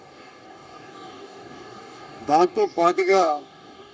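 A man's speech: a pause of about two and a half seconds filled only by a faint steady background hum, then he speaks again for about a second near the end.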